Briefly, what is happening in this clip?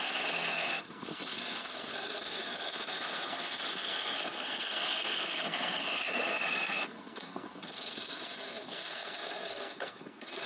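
Turning tool cutting into wood spinning on a wood lathe: a steady scraping hiss, broken by several brief gaps where the tool comes off the work.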